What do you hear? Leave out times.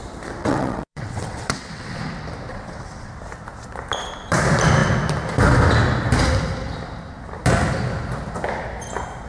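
Volleyball serves in a large gym: sharp slaps of a hand striking the ball and the ball hitting the court floor, repeated many times at irregular intervals.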